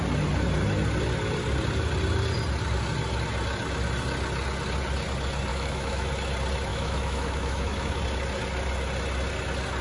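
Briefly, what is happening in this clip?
Mitsubishi Canter truck's turbodiesel engine idling steadily.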